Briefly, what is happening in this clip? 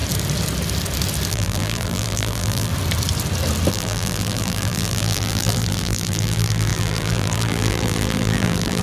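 Steady low rumble and hiss of the gas burner heating a metal cilor griddle pan, with light clicks as tapioca cubes are dropped into the pan's cups.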